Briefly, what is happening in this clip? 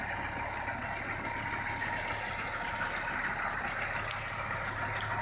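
Semi-truck's diesel engine idling steadily.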